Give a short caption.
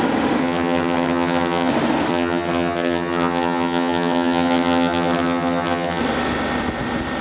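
Yanmar 3TNV84-T three-cylinder turbocharged diesel engine of a John Deere 3245C mower running steadily at a constant speed.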